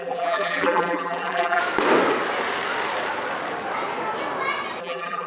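Fireworks exploding overhead: two sharp bangs about a second apart near the start, the second followed by a brief rumbling echo. People talk in the background throughout.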